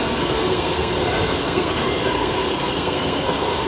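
Gas wok burner running under a large wok of frying instant noodles, a continuous rushing noise without pauses.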